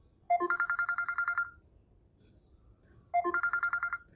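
A phone ringtone trilling in two rings about three seconds apart, each a rapid warbling tone lasting just over a second.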